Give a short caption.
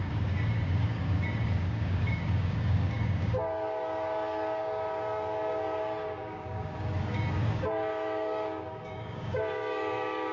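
GE diesel freight locomotive approaching and passing close by, its engine rumbling under a multi-note air horn that sounds in long blasts.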